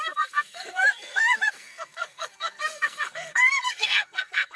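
High-pitched laughing and squealing from people inside a car, in quick rising-and-falling bursts several times a second.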